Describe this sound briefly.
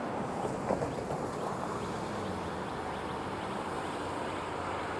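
Diesel freight locomotives approaching with a steady low engine drone and rumble.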